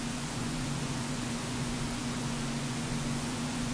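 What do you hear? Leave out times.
Steady, even hiss with a faint low hum: an HP Pavilion dv6 laptop's cooling fan running while the machine boots.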